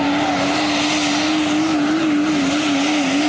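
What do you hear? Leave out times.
Dodge Ram diesel pull truck's engine running flat out under load while pulling the sled, black smoke pouring from its stack.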